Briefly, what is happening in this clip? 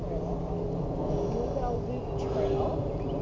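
Outdoor woodland ambience: a steady low drone throughout, with faint high chirps now and then.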